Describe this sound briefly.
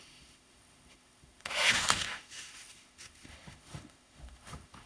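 A marble running down a cardboard ramp and around a cardboard loop-de-loop.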